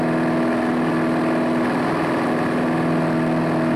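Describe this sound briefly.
Piper Cherokee 180's four-cylinder Lycoming O-360 engine and propeller heard from inside the cockpit in flight: a loud, steady drone that holds an even pitch.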